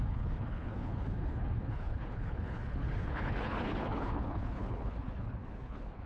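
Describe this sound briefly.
Road noise of a car driving.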